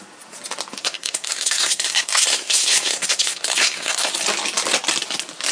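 Foil hockey card pack being torn open and its wrapper crinkled, a dense crackling run of sharp crinkles lasting about five seconds.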